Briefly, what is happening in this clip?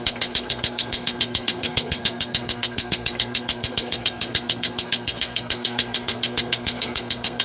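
Lato-lato (clackers).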